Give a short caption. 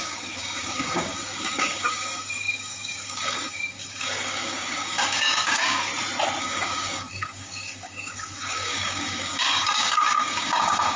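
Kitchen tap running into a stainless-steel sink while dishes are washed by hand, with plates and glasses clattering now and then.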